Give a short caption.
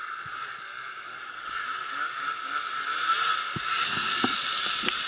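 Snowmobile engines running and revving up and down as sleds climb a powder slope.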